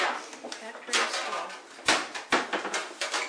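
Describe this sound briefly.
Metal baking sheets and pans knocking and clattering on a countertop.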